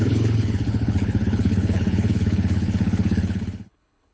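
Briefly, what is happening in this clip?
Honda CRF300L single-cylinder four-stroke engine running with an even, rapid pulsing beat.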